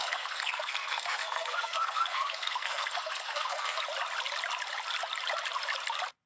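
Stream water rushing steadily, starting suddenly and cutting off abruptly about six seconds in.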